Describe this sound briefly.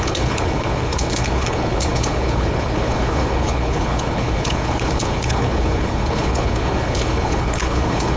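Scattered light clicks of a computer keyboard, in short irregular runs, over a steady low hum.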